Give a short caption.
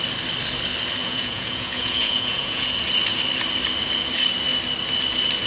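Electric shaver running steadily as it is moved over a moustache, a continuous motor buzz with a high whine.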